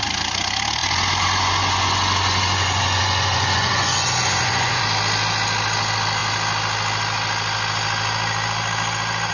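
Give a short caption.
Steyr 8073 tractor's diesel engine running steadily while pulling a plough through the field.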